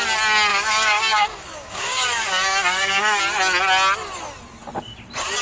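Electric hand planer running in repeated passes on a wooden board: the motor whine spins up, wavers in pitch as the blades cut, and winds down, stopping about a second in and again nearly four seconds in before starting once more about five seconds in. A single short knock sounds in the second pause.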